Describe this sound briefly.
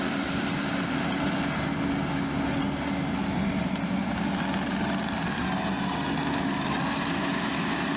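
Kubota SVL90-2 skid steer's 3.8-litre four-cylinder turbo diesel engine running at a steady level.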